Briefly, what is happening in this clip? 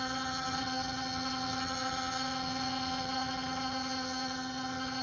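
Radio-controlled Liebherr 922 model excavator running, a steady high electric whine from its motors. The pitch dips briefly a few times as the arm and bucket work.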